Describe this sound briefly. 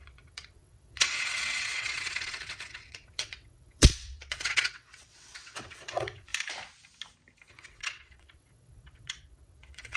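Diecast metal toy cars being handled: many small clicks and taps as doors are swung open and shut and the models are turned in the hands.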